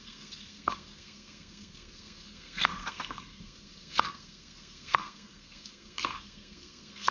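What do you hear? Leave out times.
Chef's knife slicing green onions on a plastic cutting board.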